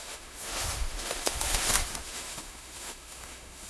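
Footsteps and rustling in grass close by, rising to a rustle for a second or so near the middle, with a few light knocks.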